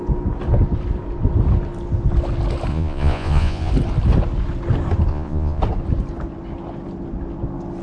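Wind buffeting the microphone and water lapping at a bass boat's hull under a steady hum. About two and a half to three and a half seconds in there is a louder stretch of splashing as a hooked bass thrashes at the surface beside the boat.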